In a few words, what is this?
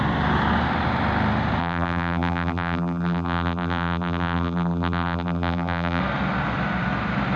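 tractor engine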